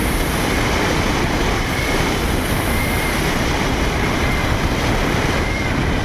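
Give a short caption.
Onboard sound of a radio-controlled seaplane in low flight over a river: a loud, steady rush of propeller and wind noise on the plane's own camera microphone.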